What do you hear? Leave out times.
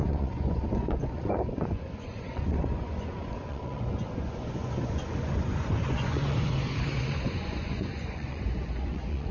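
Wind buffeting the microphone in gusts over the low rumble of street traffic.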